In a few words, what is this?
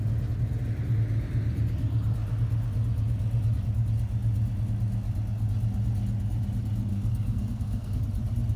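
car engine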